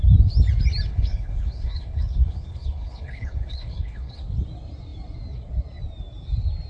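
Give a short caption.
Gusts of wind buffeting the microphone.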